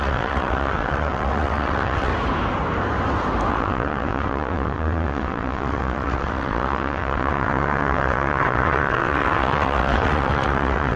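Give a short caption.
Road traffic: cars passing one after another, their tyre and engine noise swelling and fading several times.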